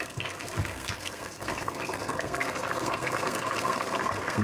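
Soup boiling in a large stainless steel pot while a spatula stirs it: a steady wet bubbling with many small pops.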